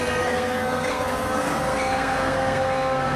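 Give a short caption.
Amtrak California passenger train led by an F59PHI locomotive rolling past on arrival, its bilevel cars giving a steady squeal of several pitches that drifts slowly up and down.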